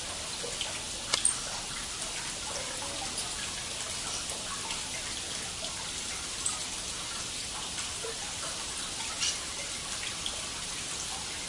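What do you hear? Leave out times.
Steady trickle and splash of water running down a small stone garden cascade.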